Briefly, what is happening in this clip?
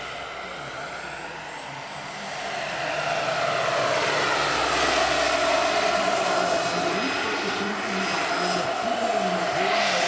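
Turbine-powered radio-controlled scale model of an Airbus H145 helicopter in flight: a steady turbine whine with the rotors.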